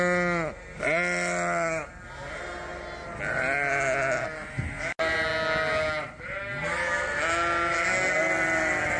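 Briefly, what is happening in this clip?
A flock of Suffolk sheep and lambs bleating.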